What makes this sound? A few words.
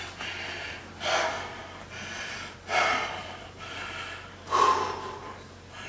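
breathing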